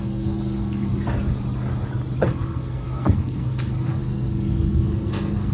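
A steady low machine hum with a few faint knocks and clicks scattered through it.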